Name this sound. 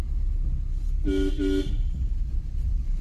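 vehicle horn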